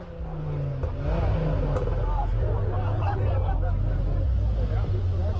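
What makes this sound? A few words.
car exhaust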